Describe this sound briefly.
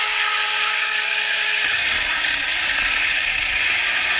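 Underwater stump-cutting machine heard through the water: a low hum.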